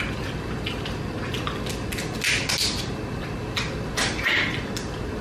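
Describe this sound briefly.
Crab cooked in coconut milk being cracked and picked apart by hand and eaten, close to the microphone: a scatter of small shell clicks and wet crackles.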